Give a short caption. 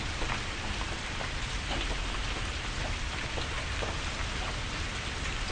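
Rain falling steadily, with scattered sharper drips and clicks.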